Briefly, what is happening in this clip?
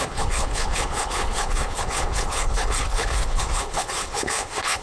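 Oregon 13-inch curved pruning hand saw with a Japanese high-carbon steel blade sawing through a tree branch in quick, even strokes.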